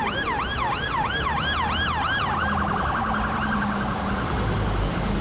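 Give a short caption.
City street traffic rumbling steadily.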